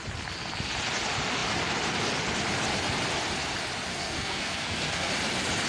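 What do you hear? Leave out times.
Sea waves breaking and washing up a pebble beach.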